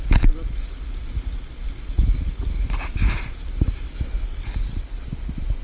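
Wind buffeting the camera's microphone in uneven low gusts, with one sharp handling knock about half a second in as the handheld camera is moved.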